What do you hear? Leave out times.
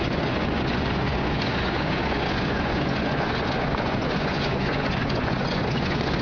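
Off-road vehicle's engine running under load on a rough dirt trail, heard from inside the vehicle over rattling and road noise.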